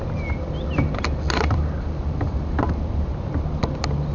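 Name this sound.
bird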